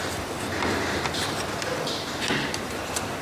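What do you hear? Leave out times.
Small wooden toy parts being handled and worked by hand.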